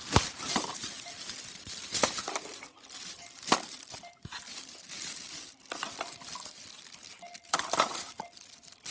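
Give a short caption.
Thin plastic shopping bags rustling and crinkling in irregular bursts as they are handled, with occasional light knocks of packed toy food and boxes.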